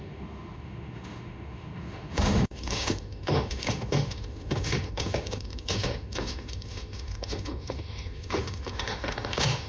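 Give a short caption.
Handling of packaging.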